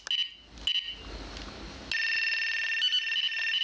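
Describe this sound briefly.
Radar detector alert tones from a Valentine One and a Beltronics RX65 sounding together, set off by detector leakage.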